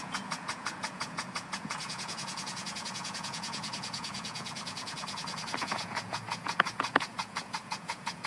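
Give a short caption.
Orbit impulse sprinkler's metal head running.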